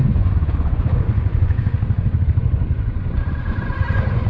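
Royal Enfield Bullet's single-cylinder engine running at low speed in traffic, with a steady, even pulsing beat.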